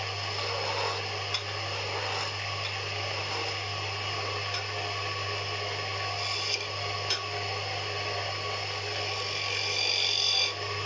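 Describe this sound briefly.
Wood lathe running with a steady motor hum while a cutting tool scrapes against the spinning wooden spindle on and off.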